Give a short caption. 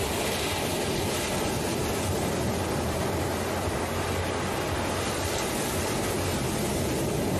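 Ocean surf.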